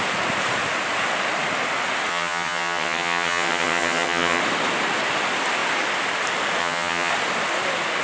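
Surf washing onto a sandy beach: a steady, even rush of small breaking waves.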